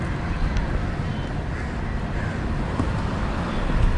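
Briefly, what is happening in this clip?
Outdoor city ambience: a steady background hum of traffic with birds calling now and then.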